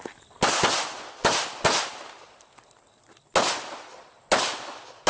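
A string of about eight handgun shots fired during a USPSA stage, some in quick pairs and others after pauses. Each shot is a sharp crack followed by a short echo.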